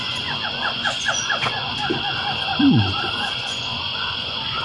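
Animals calling outdoors: a steady high trilling chorus with a rapid run of short repeated chirps in the first half, and a single short low call falling in pitch about three seconds in.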